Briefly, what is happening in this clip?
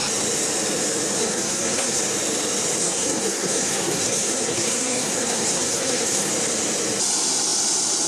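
MV-22B Osprey tiltrotor's turboshaft engines and proprotors running steadily on the ground, a loud continuous rush and whine. The sound changes character abruptly several times, from heavy and low to brighter and thinner.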